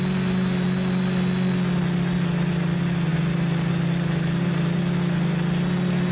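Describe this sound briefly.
The four brushless motors and propellers of a DJI F450 quadcopter running in flight, heard up close from a camera on the frame as a loud, steady drone.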